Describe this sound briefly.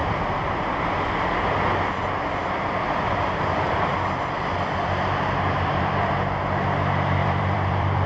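Boeing 747-400 freighter's four jet engines running as the airliner rolls slowly after landing, a loud, steady noise.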